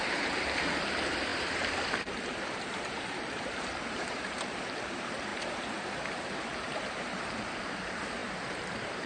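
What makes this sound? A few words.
creek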